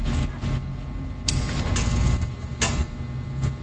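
A few faint metallic clicks of a leash snap hook being worked at a dog's chain collar and tab, three sharper ones about a second apart, over low room hum.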